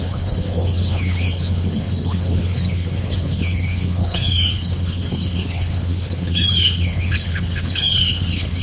Morning sounds from a field overlooking the Meramec River.
Missouri, United States of America, 11 October 2020